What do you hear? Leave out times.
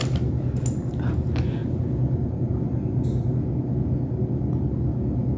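Steady low electrical or ventilation hum of a small room.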